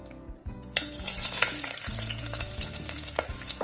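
Sweet-potato pulis (stuffed dumplings) frying in hot oil. The sizzling starts abruptly about a second in and keeps crackling, with sharp pops here and there.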